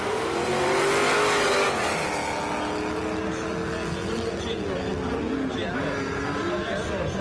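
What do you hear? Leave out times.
Two Chevrolet Corvette V8s revving at a drag-strip start line.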